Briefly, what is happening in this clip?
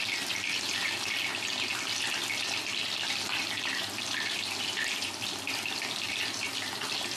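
Battered boneless chicken leg frying in hot oil in a stainless steel pan.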